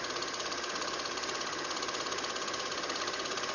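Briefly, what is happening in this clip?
Film projector running: a steady mechanical whirr and clatter with a constant whine.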